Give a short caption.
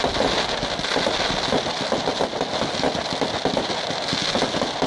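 Firework display barrage: many fireworks launching and bursting in rapid succession, making a dense, continuous crackling with frequent sharper bangs.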